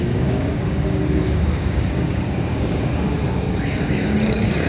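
Steady low background rumble of road traffic.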